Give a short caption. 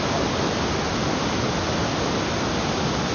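River water rushing over rapids and spilling down small waterfalls: a steady, unbroken rush of white water.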